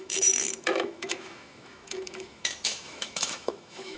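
Ratchet clicking in short bursts as an 8 mm socket is turned to loosen the small bolt locking the clutch cable stop, followed by a few light metallic clicks.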